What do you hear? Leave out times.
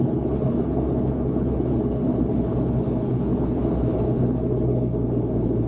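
Inside the cabin of a Bombardier Dash-8 Q400 landing: the steady drone of its twin Pratt & Whitney PW150A turboprops and six-bladed propellers.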